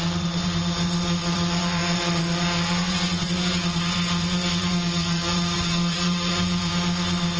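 Electric motors and propellers of an Arducopter quadcopter, heard from the GoPro mounted on its frame, humming at a steady pitch in hovering flight.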